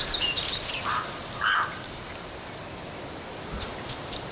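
Wild boar piglets giving short squeals and grunts, about four brief calls spread through, with a thin wavering whistle in the first second.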